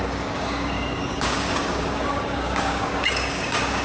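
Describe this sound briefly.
Badminton rally.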